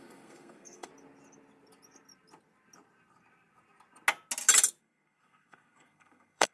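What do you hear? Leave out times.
A screwdriver working a radiator hose clamp, with metal clinks and scrapes.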